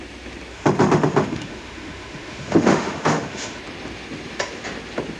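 Train compartment door latch clicking and rattling as the door is opened, followed about two seconds later by a second, duller thump.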